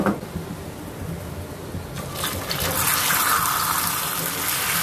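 Water poured into hot caramelized sugar in a nonstick pan: about two and a half seconds in, a steady, loud hiss and sputtering bubbling starts as the caramel boils up, thinning into a syrup.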